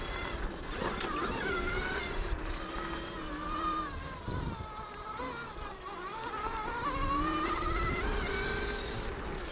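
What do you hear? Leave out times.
Electric motor of a Throne Srpnt 72-volt electric dirt bike whining as it is ridden.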